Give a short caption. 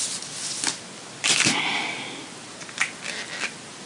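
Scattered sharp clicks and taps of marker pens being handled and set down on a tabletop, as a bronze Sharpie is put aside and a black marker picked up.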